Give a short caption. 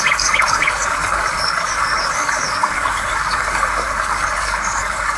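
Songbirds chirping and trilling, with short calls and quick rattling trills scattered throughout, over a steady even hiss.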